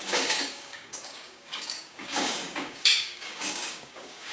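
Workshop handling noise: an irregular series of clunks and scrapes, about half a dozen in a few seconds, as tools and clips are picked up and set down.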